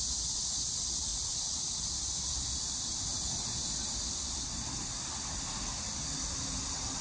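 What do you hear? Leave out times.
Chorus of cicadas in the trees.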